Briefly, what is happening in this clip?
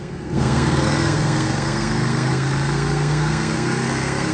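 Harley-Davidson CVO Road Glide's Milwaukee-Eight 121 V-twin running on a chassis dyno at a steady part throttle.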